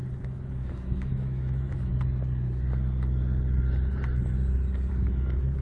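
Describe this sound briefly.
A motor vehicle's engine running steadily nearby: an even low drone that holds its pitch.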